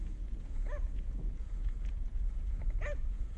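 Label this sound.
dog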